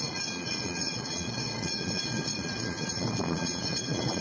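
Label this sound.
crossing bell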